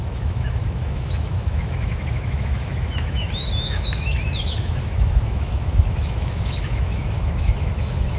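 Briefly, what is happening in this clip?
Outdoor nature ambience.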